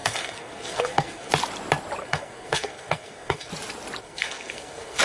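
Machete chopping: a run of sharp, evenly spaced strikes, about three a second, then stopping.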